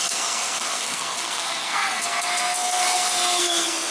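Leaves and branches rustling as dense brush is pushed through and cleared by hand, with a few sharp clicks. A faint steady hum comes in about two seconds in and fades near the end.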